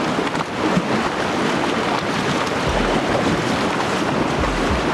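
Loud, steady rush of the fast-flowing Zanskar River running open beside the frozen ice shelf, with occasional low rumbling bumps on the microphone.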